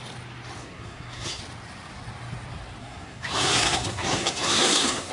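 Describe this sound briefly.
Electric 1/8-scale RC truggy driven hard on gravel: three loud rushes of tyres spinning and spraying loose stones as it passes, with scattered clicks of gravel between them.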